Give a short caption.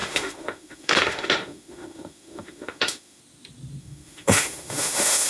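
Small round wooden beads being handled and set down on a cutting mat: a few sharp knocks and taps.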